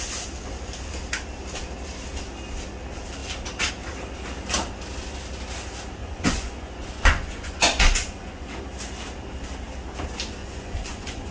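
Scattered clicks and knocks of PVC sink drain fittings being handled and fitted by hand, with a cluster of louder knocks about six and a half to seven and a half seconds in, over a steady low hum.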